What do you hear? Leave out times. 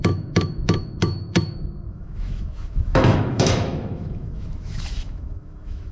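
Claw hammer tapping an aluminium boat hatch about a dozen times in quick, even succession, each blow with a short metallic ring.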